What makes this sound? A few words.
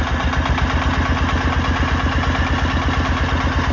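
truck engine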